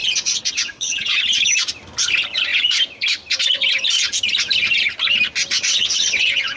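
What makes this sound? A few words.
caged birds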